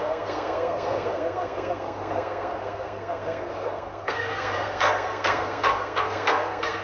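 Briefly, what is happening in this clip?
Locomotive repair-shop noise on an old film soundtrack with a steady low hum.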